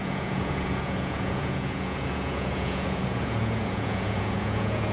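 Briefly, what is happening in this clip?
Roll-off truck's diesel engine running while its hydraulic hoist tilts the bed and lowers a steel roll-off dumpster.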